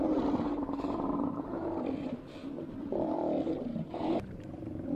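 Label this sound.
sea lion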